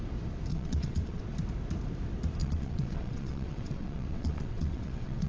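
Typing on a computer keyboard: uneven keystrokes at about three a second, with a brief lull about three and a half seconds in.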